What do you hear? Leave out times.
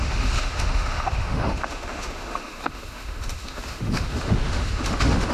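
Canyon Neuron full-suspension mountain bike ridden over a rough trail of dry leaves and stones: tyres rolling, with scattered sharp clicks and knocks from the bike over the bumps and wind rumbling on the microphone.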